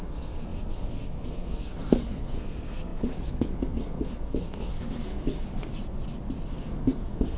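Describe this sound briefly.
Handwriting on a classroom board: a steady run of short strokes over a low room hum.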